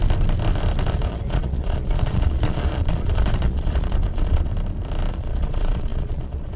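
Steady road and engine rumble inside a moving car, heard through a dashcam's microphone, with frequent small rattles and knocks.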